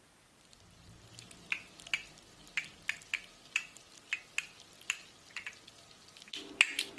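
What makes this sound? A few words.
sizzling caramel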